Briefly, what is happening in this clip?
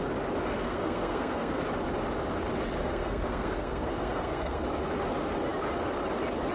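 Vintage New York City subway train of R12, R15 and R33 cars running through a tunnel: a steady, loud rumble of wheels on track that holds an even level throughout.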